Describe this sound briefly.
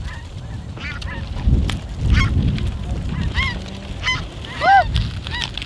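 A flock of snow geese calling, with many short calls overlapping and coming thick and fast throughout, over a low steady rumble.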